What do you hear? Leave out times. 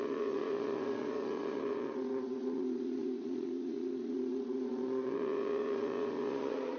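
Climax geared steam locomotive's steam whistle blown in a long, held blast that sounds several notes at once as a chord.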